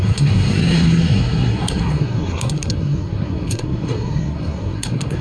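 Scissors snipping through a thin soft-rubber fin, a series of short sharp clicks as the blades close, several in quick succession, over a steady low rumble.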